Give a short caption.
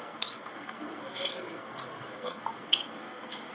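Close, quiet eating sounds: scattered soft wet clicks and squishes of fingers mixing rice on a banana leaf and mouths chewing.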